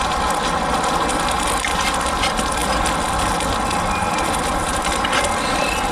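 Wood campfire with a frying pan of egg cooking on it: a steady sizzling hiss with a few small crackles and pops.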